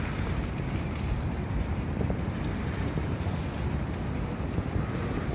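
Wind blowing with a steady low rumble. A small bird chirps short, high, evenly pitched notes in two runs over it, in the first half and again near the end.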